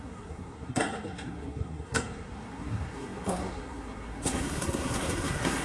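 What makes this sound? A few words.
concrete mixer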